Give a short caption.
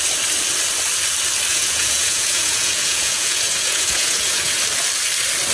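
Steady rushing and splashing of water from a thin waterfall pouring down a rock cliff onto stones, in rain.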